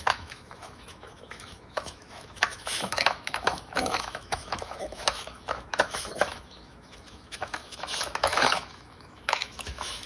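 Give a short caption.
Irregular plastic clicks and knocks of a dog treat puzzle's flip lids and sliding blocks being nosed and pawed open, mixed with a small dog chewing and crunching treats.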